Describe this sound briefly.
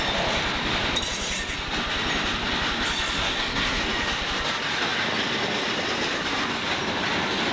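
Coal hopper cars of a long freight train rolling past close by: a steady rumble and clatter of steel wheels over the rails, with clicks at the rail joints and now and then a high squeal from the wheels.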